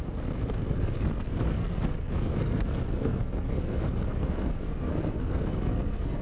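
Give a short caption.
Wind rushing over the microphone, mixed with the steady low drone of a Honda NC750X parallel-twin motorcycle cruising at an even road speed.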